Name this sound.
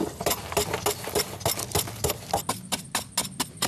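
digging tool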